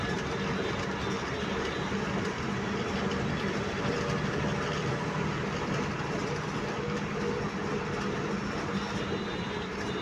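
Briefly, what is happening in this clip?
Steady engine drone and road noise heard inside a moving vehicle's cabin.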